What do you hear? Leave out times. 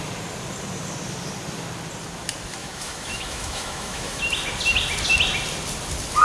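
Deer hounds baying on a drive.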